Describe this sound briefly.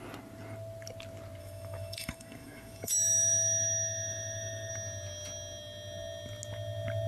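Metal tuning forks ringing: a low tone that slowly swells and fades and a steady higher tone sound throughout, with a few soft clicks and mouth sounds.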